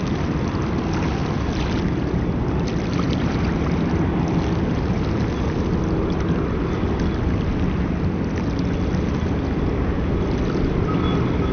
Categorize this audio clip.
Soundscapes > Urban